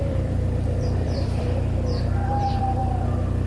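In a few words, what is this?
cat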